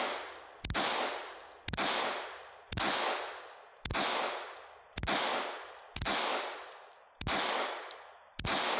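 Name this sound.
pistol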